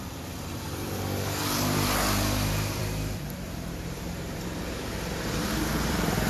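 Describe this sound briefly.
Motor vehicle engine noise, a low rumble that swells and fades a few times.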